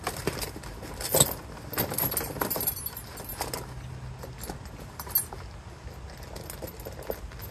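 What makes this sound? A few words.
tire chain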